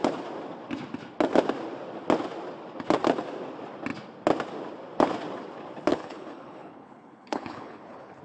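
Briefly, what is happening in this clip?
Aerial fireworks display going off.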